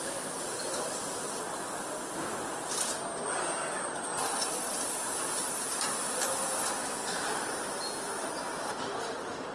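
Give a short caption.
Engine assembly line machinery: a steady mechanical din with scattered clicks and clanks, and short hisses of air.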